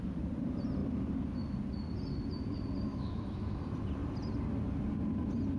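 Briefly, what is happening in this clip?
Wind buffeting the microphone, making a steady low rumble.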